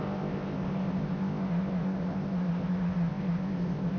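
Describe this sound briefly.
Large cattle-shed ventilation fan running: a steady low hum under a constant rush of air.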